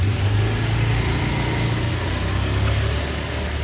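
A motor vehicle's engine running with a low, steady rumble, a little stronger in the first two seconds.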